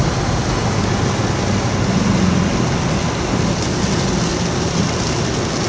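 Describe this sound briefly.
Rain and road noise inside a moving car in a storm: a steady low rumble of engine and tyres on wet, flooded streets, under an even hiss of rain.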